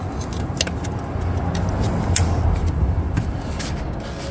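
Handling noise with a few small sharp clicks, the loudest about two seconds in, as the wiring connector is pushed back onto a Prius throttle body.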